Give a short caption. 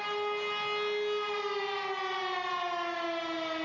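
Air-raid siren wailing, sounding a warning of air attack.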